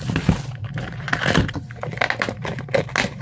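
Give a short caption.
Cellophane shrink wrap crinkling and tearing as it is pulled off a trading-card hobby box.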